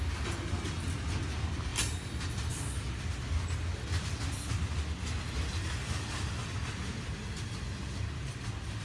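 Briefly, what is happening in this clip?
Double-stack container freight train rolling past with a steady low rumble and scattered wheel clicks.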